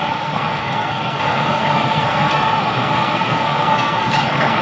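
Steady machine drone with a constant humming tone, with a few faint light clicks of a spoon on clam shells.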